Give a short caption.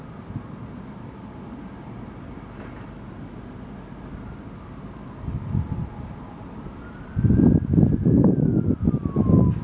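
A distant emergency vehicle siren wailing.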